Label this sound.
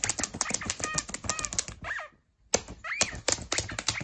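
dog claws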